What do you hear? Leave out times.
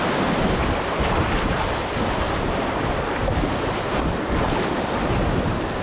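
Whitewater rapids of a creek in high release flow rushing around a kayak, heard close from the boat with wind buffeting the microphone.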